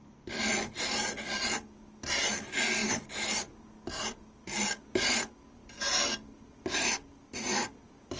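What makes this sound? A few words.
kinetic sand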